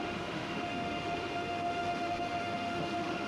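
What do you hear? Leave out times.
ICE high-speed electric train running past and away.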